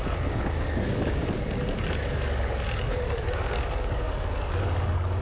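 Suzuki SV650's V-twin engine running under wind rush, heard through a helmet intercom microphone as the motorcycle slows down. The wind hiss thins as it slows, and the engine's low hum grows stronger near the end.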